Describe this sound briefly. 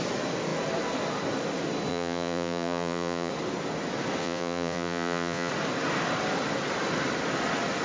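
Water spraying from a robotic washing arm's nozzle onto a fighter jet's skin, a steady hiss.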